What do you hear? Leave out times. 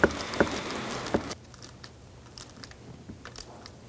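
Hand ratchet on a 10 mm socket clicking as the VVT solenoid clamp bolt is snugged down.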